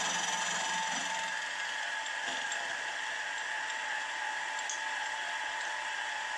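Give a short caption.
Milling machine running, its cutter skimming the face of a cast cylinder block, with a steady whine.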